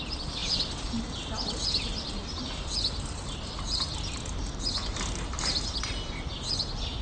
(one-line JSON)
{"title": "Berlin: Vermessungspunkt Friedelstraße / Maybachufer - Klangvermessung Kreuzkölln ::: 22.05.2011 ::: 05:17", "date": "2011-05-22 05:17:00", "latitude": "52.49", "longitude": "13.43", "altitude": "39", "timezone": "Europe/Berlin"}